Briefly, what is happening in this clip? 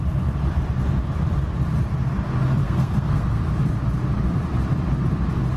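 Steady low rumble of an MBTA commuter rail train running along the track, heard from inside the passenger coach.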